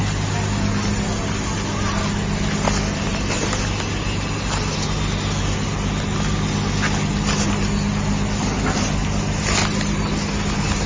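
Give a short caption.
Slipway winch engine running steadily, a low even hum, with a few faint clicks over it.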